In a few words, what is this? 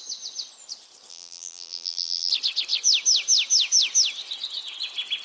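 birds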